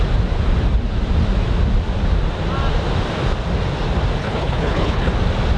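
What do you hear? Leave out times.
Ocean surf breaking and washing onto the beach, a steady roar of water with wind buffeting the microphone.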